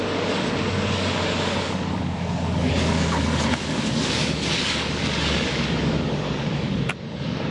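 Twin-turboprop airplane engines running at high power, a loud steady drone with a low hum underneath. A short click and a brief drop in level come about seven seconds in.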